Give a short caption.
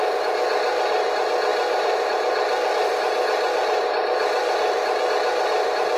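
Electric gear drive of the Amewi 22500 1:14 metal RC wheel loader's bucket whirring with a rattly, rasping gear noise as the bucket slowly tilts.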